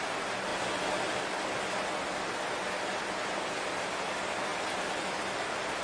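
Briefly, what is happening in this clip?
Heavy rain falling steadily on banana leaves: an even, unbroken hiss with no single drops standing out.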